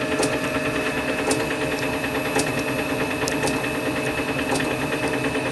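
A steady mechanical hum made of several even, level tones, with a faint tick about once a second.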